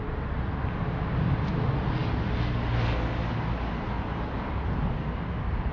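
Street ambience with a steady rumble of road traffic, and a short knock near the end.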